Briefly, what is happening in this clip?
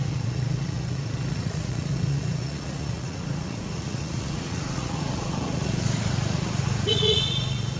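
Road traffic running.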